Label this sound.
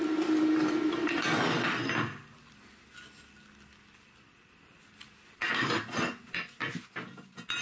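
hammer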